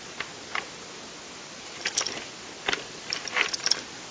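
Hands handling a hard ABS plastic airsoft helmet replica: faint scattered clicks, taps and rustles, a couple of single ticks and then a busier cluster from about two seconds in.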